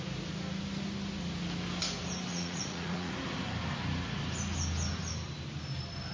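A spoon clinks once against an aluminium idli plate about two seconds in as batter is spooned into the moulds, over a steady low hum. Short high chirps come in quick runs of three or four.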